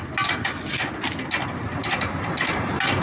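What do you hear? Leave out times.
Motorcycle drive chain clicking over its 45-tooth rear sprocket as the freshly adjusted rear wheel is turned by hand.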